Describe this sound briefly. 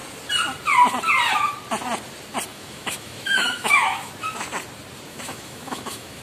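Black pug puppy whimpering: short high-pitched whines that fall in pitch, coming in three bunches of several cries each.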